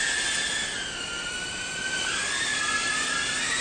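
Furibee F36 micro quadcopter's tiny motors and propellers whining at a high pitch in flight. The pitch dips after about a second, splits into two close tones as the motors change speed, and rises again near the end.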